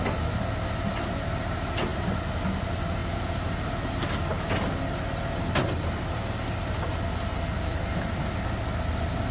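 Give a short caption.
A Caterpillar excavator's diesel engine running steadily with a low rumble and a constant whine.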